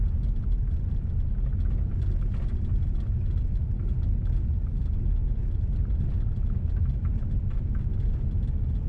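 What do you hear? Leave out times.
Car driving on a gravel road, heard from inside the cabin: a steady low rumble of tyres and engine, with scattered faint ticks of gravel.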